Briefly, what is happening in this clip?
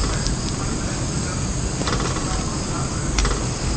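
Soft rustling and patting of hands pressing flour onto pork pieces in a steel bowl, with a few faint clicks.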